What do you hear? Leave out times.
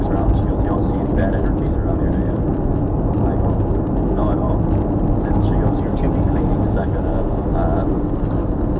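Steady road and engine noise inside a car's cabin while cruising at highway speed.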